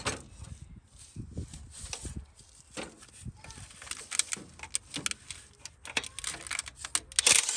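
Metal tools clicking and clanking as locking pliers and an impact socket are fitted to a Ford 2.3 four-cylinder's crankshaft pulley bolt. Then, about seven and a half seconds in, a cordless impact wrench runs loudly on the bolt for about a second and a half, with a falling whine.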